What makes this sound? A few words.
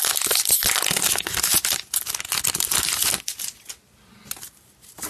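card pack wrapper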